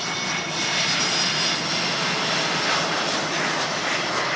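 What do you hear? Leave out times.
Twin General Electric F404 jet engines of a McDonnell Douglas F/A-18B Hornet running as it rolls along the runway.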